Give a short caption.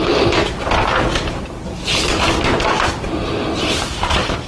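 Paper pages of an old bound register being turned and handled, a few short rustling bursts one after another.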